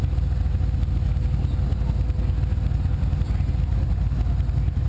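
Powerboat engine idling at low harbour speed: a steady, loud, deep rumble.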